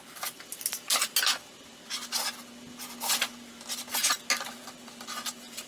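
Pencil scratching layout lines onto MDF board along a ruler and square, in a series of short scratchy strokes, with small handling knocks from the measuring tools; the sharpest strokes come a little over half a second in.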